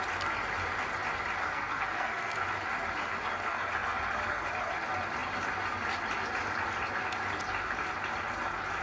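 Steady hissing background noise, with a few faint ticks and rustles as a small folded paper card on a string is handled.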